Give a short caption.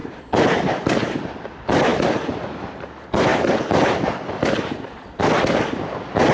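Ortega firework cake (battery of 49 shots, 30 mm calibre) firing its shots in quick runs of launches and bursts, broken by a few brief lulls.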